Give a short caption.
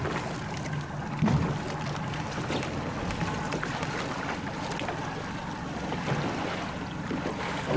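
A boat engine idling with a steady low hum, and a few knocks over it.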